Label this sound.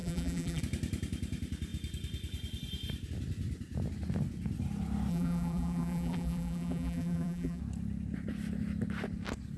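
engine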